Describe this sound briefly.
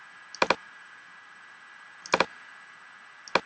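Computer mouse clicking.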